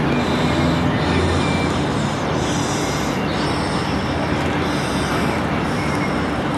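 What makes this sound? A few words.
ambience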